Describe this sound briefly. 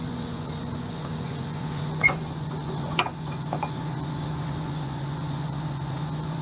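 Steady low mechanical hum with a high hiss.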